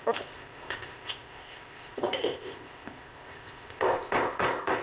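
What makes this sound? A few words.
chisel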